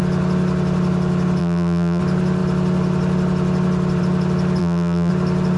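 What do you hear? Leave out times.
Magni M16 gyrocopter in cruising flight: the steady drone of its engine and pusher propeller, heard from the open cockpit.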